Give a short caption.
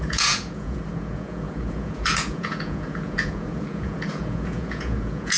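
Small camera quick-release clamp and plate parts being handled, fitted together and set down on a tabletop, making a few dozen irregular sharp clicks and clacks.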